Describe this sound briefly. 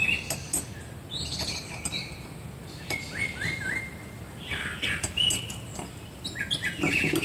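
Birds chirping faintly in the background, with short scattered calls throughout.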